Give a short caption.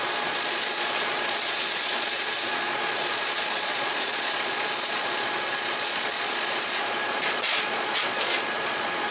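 Stick-welding arc from an Everlast STH 160 burning on thin 1.6 mm exhaust tubing.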